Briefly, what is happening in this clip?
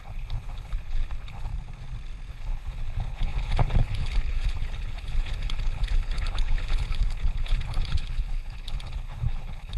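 Mountain bike riding downhill on a dirt singletrack: a steady low rumble of wind on the microphone and tyres on dirt, broken by scattered clicks and rattles from the bike jolting over bumps.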